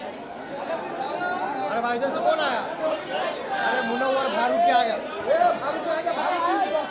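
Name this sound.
crowd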